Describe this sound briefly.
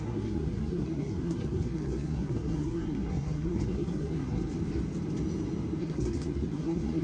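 Jet airliner's engines running steadily, with a low rumble and hum, heard from inside the passenger cabin while the plane taxis on the ground.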